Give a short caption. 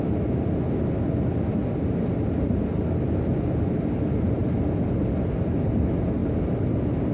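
Steady road and engine noise inside a car cabin cruising at highway speed: an even, low rumble that holds constant throughout.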